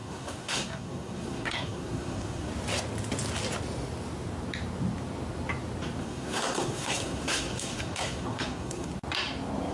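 Light, irregular metal clicks and clinks as hydraulic lifters are worked out of a Ford 2.3L four-cylinder cylinder head by hand, with a quick run of clicks about two-thirds of the way through.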